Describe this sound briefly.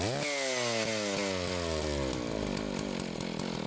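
Vintage Husqvarna 185 CD two-stroke chainsaw idling steadily.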